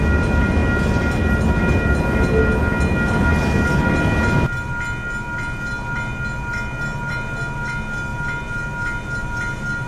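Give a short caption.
Union Pacific intermodal freight train rolling through a grade crossing, its wheels rumbling, while the crossing bell rings steadily.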